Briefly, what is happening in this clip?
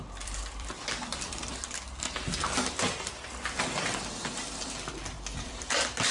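Molten metal hitting a laptop, sizzling and crackling with sharp pops.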